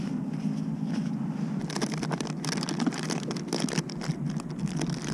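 Rummaging in a tackle bag: plastic tackle boxes and soft-bait packaging rustling with irregular clicks and crinkles, which start about one and a half seconds in.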